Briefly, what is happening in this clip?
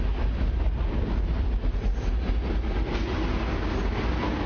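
Freight cars of a long mixed train (covered hoppers, a lumber-loaded flatcar, tank cars) rolling past close by: a steady, dense rumble and clatter of steel wheels on the rails.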